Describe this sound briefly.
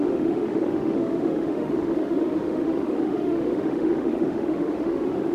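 Heavily effects-processed logo audio, turned into a steady droning noise with no clear notes or beats.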